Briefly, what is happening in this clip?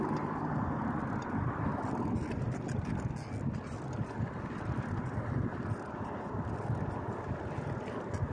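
Bicycle ridden along a concrete sidewalk: a steady rush of wind and tyre noise, broken by frequent small knocks and rattles.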